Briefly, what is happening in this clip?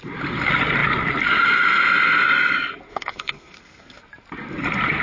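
Scuba diver breathing through a regulator underwater.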